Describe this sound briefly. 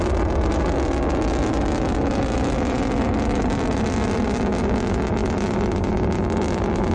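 Long March 4C rocket's engines during ascent just after liftoff: a loud, steady deep rumble with crackling through it.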